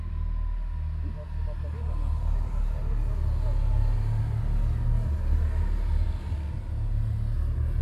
At a house on the opposite street side of the church. A group of uniformed man ringing the bell at the house and talk to the owner. Motorbikes pass by and the church bells start to ring.
Schlindermanderscheid, Haaptstrooss
Bei einem Haus gegenüber der Kirche. Eine Gruppe von uniformierten Männern betätigt die Klingel an der Tür und spricht mit dem Besitzer. Motorräder fahren vorbei und die Kirchenglocke beginnt zu läuten.
Schlindermanderscheid, Haaptstrooss
Dans la rue, près d’une maison de l’autre côté de l’église. Un groupe d’hommes en uniforme appuie sur la sonnette et discute avec le propriétaire. Des motards passent et les cloches de l’église commencent à sonner.
Bourscheid, Luxembourg